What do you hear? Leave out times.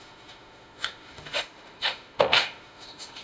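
Gloved hands folding and pressing a block of dough on a silicone mat.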